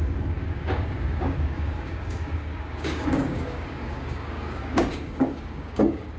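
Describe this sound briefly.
Inside a stopped ČKD Tatra T6A5 tram: a steady low hum from the car, with a string of sharp knocks and clatters as the folding doors open and passengers step down the entrance steps.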